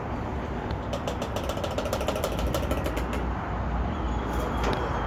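Steady low rumble of nearby vehicle engines, with a quick run of light ticking and rustling from about half a second in to past the middle, and a few more ticks near the end.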